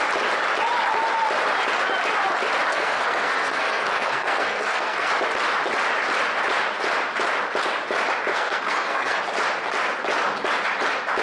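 Audience applauding, the clapping falling into a steady unison rhythm of about three claps a second from about halfway through.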